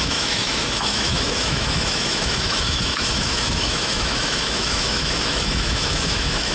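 Pork belly sizzling in a pan with a steady hiss, under soft chewing and two light clicks.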